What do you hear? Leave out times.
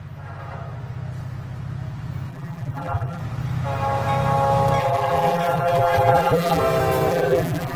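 Diesel freight train approaching with a low engine rumble.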